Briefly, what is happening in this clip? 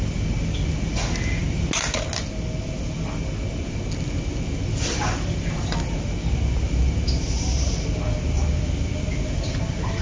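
Bamboo skewers clicking and tapping lightly as tempeh cubes are pushed onto them, with three sharper knocks spread through, over a steady low background hum.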